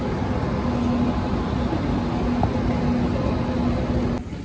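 Steady low rumble and hum of a railway station with high-speed trains standing at the platforms. About four seconds in, it cuts abruptly to a quieter, thinner sound with a few light clicks.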